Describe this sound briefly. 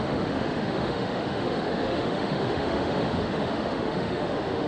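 Ocean surf breaking and washing up the beach, a steady rush of waves that swells and eases gently.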